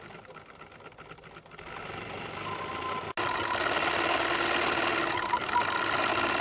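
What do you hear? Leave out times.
Small live-steam engine and boiler plant of a model steamboat running steadily.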